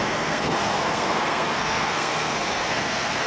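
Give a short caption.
Car driving along a road.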